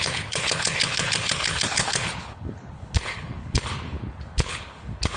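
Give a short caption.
Solenoid-triggered paintball marker on a remote-controlled turret firing: scattered single shots.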